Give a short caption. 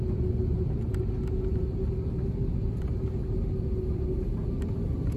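Airbus A330-300 landing and rolling out, heard from inside the cabin: a loud steady rumble of wheels and airframe on the runway.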